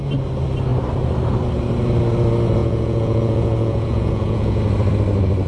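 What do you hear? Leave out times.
Sport motorcycle engine accelerating.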